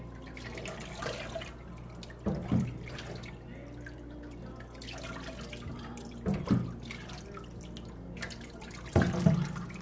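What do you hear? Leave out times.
Rinse water poured from a cup over a corgi puppy in a stainless steel sink, splashing and dripping in several separate pours.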